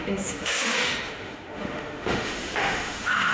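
Boxing gloves being taken off: handling sounds, a scratchy burst about half a second in, and a sharp knock a little over halfway through.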